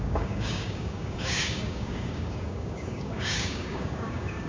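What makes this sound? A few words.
simmering curry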